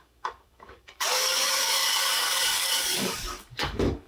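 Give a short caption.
Small cordless electric screwdriver backing out two small screws from a plastic housing.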